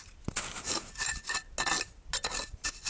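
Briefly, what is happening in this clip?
Steel mason's trowel scraping and clinking against concrete blocks as cement mortar is spread into the joints.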